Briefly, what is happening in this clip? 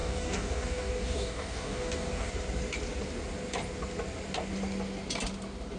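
Kone escalator running: a steady low mechanical rumble with a faint, even hum and a few scattered clicks.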